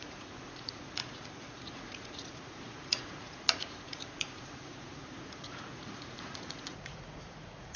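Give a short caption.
Scattered small clicks and light metallic taps of a screwdriver working the screw terminals of a three-way light switch as wires are tightened down.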